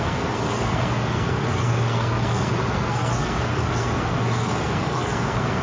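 A high, thin animal call, each a quick sweep up and then down, repeated about every three-quarters of a second over a constant hiss and a steady low hum.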